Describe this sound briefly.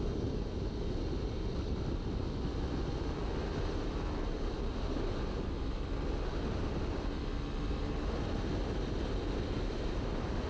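Motorcycle riding at road speed: the engine running steadily under heavy wind rush on the microphone.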